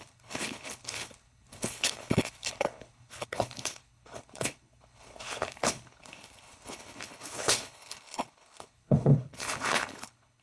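Packing tape and plastic wrapping on a parcel being pulled and torn by hand: irregular crinkling and ripping bursts with a few sharp clicks, loudest about nine seconds in.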